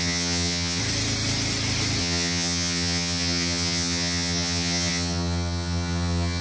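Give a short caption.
Pressure washer spraying foam through a foam-cannon lance onto a truck trailer: a steady hiss of spray over a steady machine hum.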